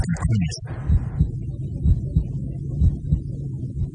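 Low, dull thuds recurring about every half-second over a quiet low hum, with a brief soft hiss about a second in.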